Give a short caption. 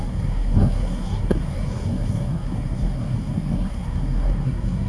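Steady low rumble of a car's engine and tyres, heard from inside the cabin while driving.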